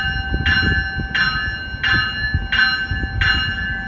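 A railroad warning bell ringing at a steady pace, about seven strikes in a row, each ringing out briefly, as an electric commuter train approaches, with a faint low rumble underneath.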